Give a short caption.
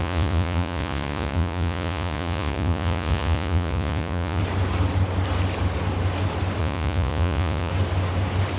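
Wind buffeting the microphone over the steady low drone of a small boat's engine, continuous and unchanging.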